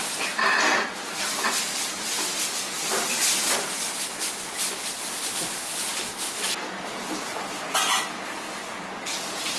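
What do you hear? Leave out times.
Food being handled in a ceramic bowl: soft rustling and scraping, with a few short clicks.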